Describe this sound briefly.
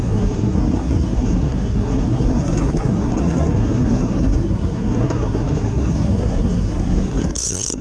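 Ice boat's steel runners rumbling and scraping over lake ice at speed, with wind buffeting the microphone: a steady, loud rushing noise.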